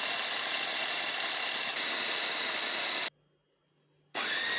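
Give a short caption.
Electric mini chopper's motor running at full speed, its blade grinding roasted sesame seeds into powder.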